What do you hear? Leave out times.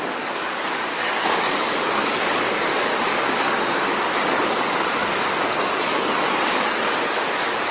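Sea surf washing and breaking against a rocky shore: a continuous rush of water that swells up several times as bigger waves hit the rocks.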